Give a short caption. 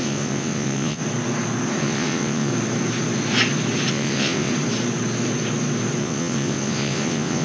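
A steady mechanical drone with a constant faint high whine, over which small clicks and metallic taps come and go as a threaded pipe fitting is handled, taped and screwed tight.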